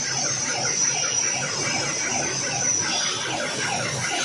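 Spray-painting booth machinery running: a steady hiss from the robot's spray gun and booth air, over a rapid, evenly repeating squeal of about four a second.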